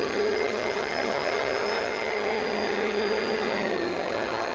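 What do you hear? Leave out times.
Oreck XL2 upright vacuum cleaner running steadily, its motor whine rising and dipping slightly in pitch as it is pushed across wood floor and rugs.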